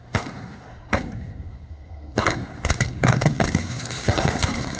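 Firecrackers going off: two single sharp bangs in the first second or so, then a rapid, irregular string of cracks from about two and a half seconds in until near the end.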